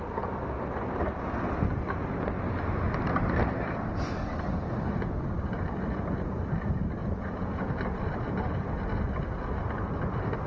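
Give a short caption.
Steady rumble of wind on a handlebar-mounted camera's microphone as the bicycle rides along, mixed with road traffic passing alongside.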